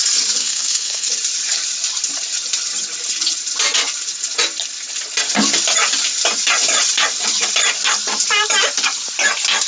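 Sliced onions frying in oil in a steel kadhai, a steady sizzle. From about three and a half seconds in, a steel ladle clinks and scrapes against the pan as the onions are stirred.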